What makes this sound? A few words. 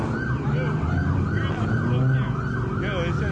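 police siren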